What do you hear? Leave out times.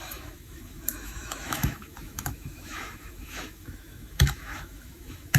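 Plastic keys of a desk calculator pressed with long fingernails: a few faint, sparse clicks.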